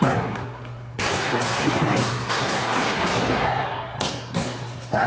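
Pump paintball markers firing in a large indoor hall: sharp shots and paintballs smacking off inflatable bunkers, echoing. One hit right at the start, then a dense run of shots and hits from about a second in.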